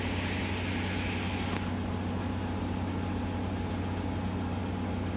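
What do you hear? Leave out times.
Diesel-hydraulic locomotive (JNR Class DE10) idling with a steady low hum.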